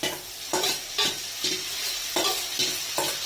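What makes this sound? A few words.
spatula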